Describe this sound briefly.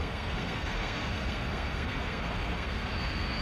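Freight train hauled by an ET22 electric locomotive rolling slowly over the points with a steady rumble.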